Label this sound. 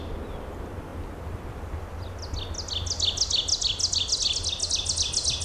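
shotgun, songbird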